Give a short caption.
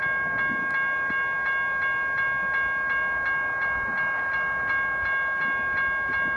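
Railroad grade-crossing warning bell ringing steadily with a regular pulse.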